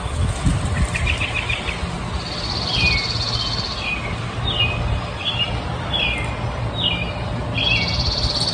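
Wild birds singing: a string of short falling chirps, about one a second, and a high buzzy trill that comes twice. A low rumble runs underneath.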